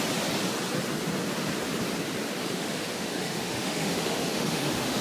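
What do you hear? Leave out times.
Ocean surf breaking and washing up a sandy beach: a steady, even rush of noise with no let-up.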